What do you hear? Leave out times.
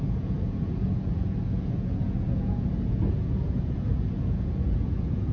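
Rubber-tyred Alstom Innovia 300 monorail car running along its guideway past a station platform, heard from inside the cabin as a steady low rumble.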